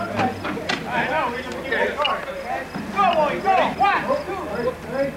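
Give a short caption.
Several people talking over one another, with a few sharp knocks in between.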